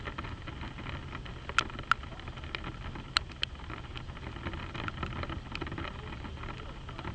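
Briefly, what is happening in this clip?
Steady rain with a low rumble underneath, and irregular sharp ticks of single raindrops striking a hard surface close to the microphone.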